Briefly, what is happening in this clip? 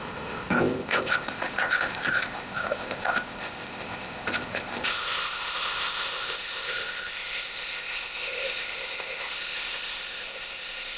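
Angle grinder spinning a brass wire wheel against a log of African blackwood, brushing off loose bark and dirt.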